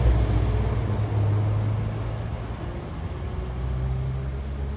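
West Midlands Railway Class 196 diesel multiple unit pulling away from a station platform, its diesel engines running with a low, steady hum. The sound slowly fades as the train draws off down the line.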